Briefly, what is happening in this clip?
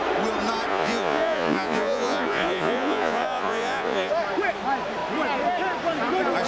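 Boxing arena crowd, many voices shouting over one another: an angry reaction to a fighter who has quit between rounds.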